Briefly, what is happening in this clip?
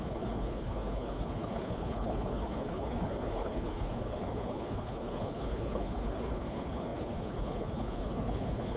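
Indoor skydiving vertical wind tunnel running at flying speed: a steady, even rush of air and fan noise, heaviest in the low end.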